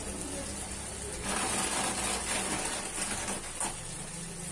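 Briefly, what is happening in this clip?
Onion-tomato masala sizzling steadily in a kadhai, while a plastic Maggi noodle packet rustles and dry noodle cakes are broken and dropped into the pan.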